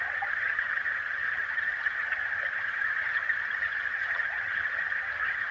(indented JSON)
{
  "title": "Colchester, Colchester, Essex, UK - Middle Mill Wier Underwater",
  "date": "2015-12-31 17:00:00",
  "description": "Middle Mill Wier, an old water will that now functions as a waterfall. Hydrophone recordings, the weather was mild but there had been rainfall and the river level was slightly higher/more murkier than usual. Recording around 5:00pm.",
  "latitude": "51.89",
  "longitude": "0.90",
  "altitude": "10",
  "timezone": "Europe/London"
}